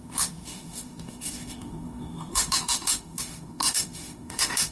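Sharp clicks in quick runs of two to four from the self-locking mechanism of a baseball-bat-style steering wheel lock being worked by hand.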